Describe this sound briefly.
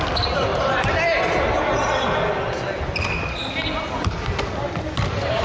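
A basketball bouncing on a wooden gym floor amid players' shoes on the court, with voices calling out throughout.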